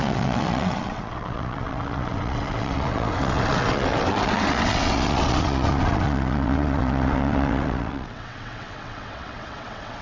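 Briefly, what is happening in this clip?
Diesel lorries driving past one after another on a wet road, engines running and tyres hissing on the wet surface.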